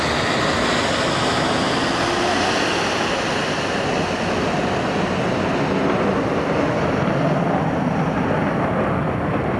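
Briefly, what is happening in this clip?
Saab JA-37 Viggen's afterburning Volvo RM8B turbofan at full power through a short take-off and steep climb-out.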